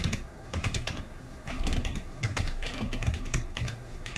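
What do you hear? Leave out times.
Typing on a computer keyboard: a run of quick, irregular key clicks, fairly faint.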